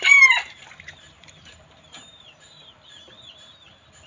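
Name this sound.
rooster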